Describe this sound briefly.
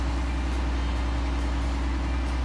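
Mack Superliner log truck's diesel engine running steadily through loud exhaust pipes: a deep, even drone that holds the same pace throughout.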